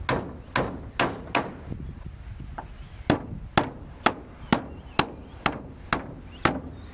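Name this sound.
hammer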